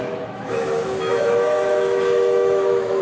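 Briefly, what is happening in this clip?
Steam locomotive whistle sounding a chord of several steady tones over a hiss of steam.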